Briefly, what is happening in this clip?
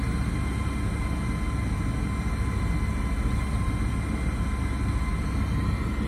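Diode laser engraver running: a steady whirring hum with a high, steady whine, from the laser module's cooling fan and the gantry drive as the head rasters over a stainless steel nameplate.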